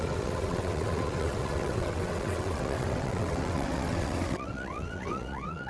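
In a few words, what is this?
farm machinery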